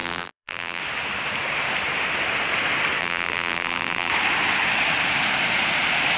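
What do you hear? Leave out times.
Steady rush of a small waterfall and stream running over rocks.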